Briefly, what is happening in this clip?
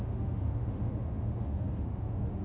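Steady low rumble of a car driving: engine and tyre noise at an even pace.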